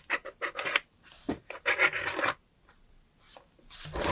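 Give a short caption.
Plastic toy fishing game being handled: light clicks and taps as gloved fingers work its panel switch.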